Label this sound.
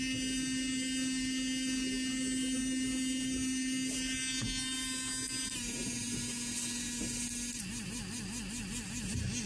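electric toothbrush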